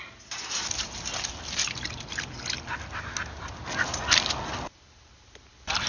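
Dogs playing, with panting, small dog noises and scuffling; the sound changes abruptly several times where short clips are spliced together.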